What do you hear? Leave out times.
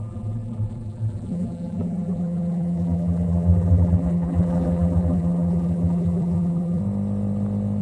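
Car engine running steadily.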